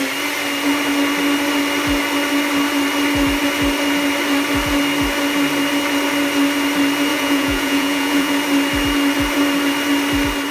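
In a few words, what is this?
blender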